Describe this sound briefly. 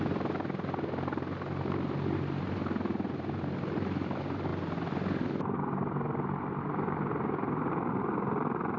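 CH-53E Super Stallion heavy-lift helicopter running close by, with the steady low beat of its rotor and turbine engines.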